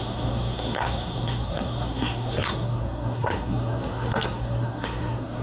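A woman drinking water from a plastic bottle, with four or five short gulping swallows about a second apart.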